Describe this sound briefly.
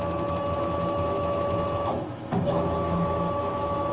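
Stepper motors driving the CNC mill table's ball screw, whining steadily in several tones as the table traverses.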